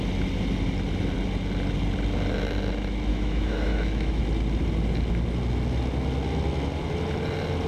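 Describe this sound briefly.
Ultralight trike's engine running steadily in flight, with heavy wind buffeting the open-air microphone.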